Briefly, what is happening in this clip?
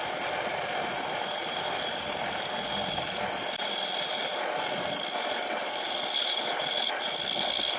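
Wood lathe running while a hand-held turning chisel cuts into a spinning guava-root blank, a steady scraping of steel on wood over the lathe's motor.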